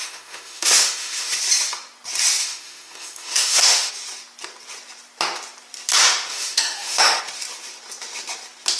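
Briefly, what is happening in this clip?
Kitchen knife slitting the packing tape on a cardboard box in a series of short strokes.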